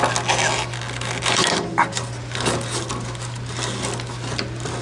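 Rubber cogged V-belt being worked by hand onto the jointer's drive pulleys: rubbing and scraping, with a sharper clack about one and a half seconds in, over a steady low hum.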